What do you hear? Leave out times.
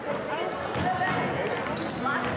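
Basketball game on a hardwood gym court: a ball bouncing and short high sneaker squeaks, with spectators' shouting voices echoing in the hall.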